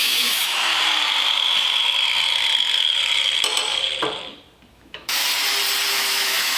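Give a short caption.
Angle grinder running with a steady high whine as it cuts into a steel go-kart frame bracket.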